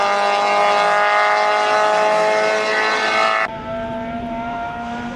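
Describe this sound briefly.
Citroen AX race car's engine accelerating hard uphill.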